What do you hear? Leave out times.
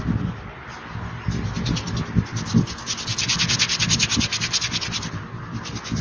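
Fingers rubbing and scrunching hair against the scalp close to the microphone: a crackly, scratchy rustle that comes and goes in bouts.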